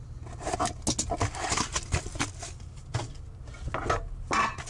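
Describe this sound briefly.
Hands opening a hockey card box: cardboard and plastic wrapping rustling and crinkling, broken by sharp clicks and knocks as the box and the metal tin inside it are handled.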